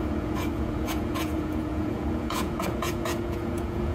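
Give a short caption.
Chopsticks scraping and pushing flour over a pork chop on a wooden plate: soft, scratchy strokes, scattered singly.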